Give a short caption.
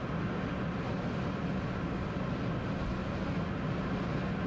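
Steady road noise heard inside a car cabin at highway speed: tyres running on the pavement with a constant low engine hum underneath.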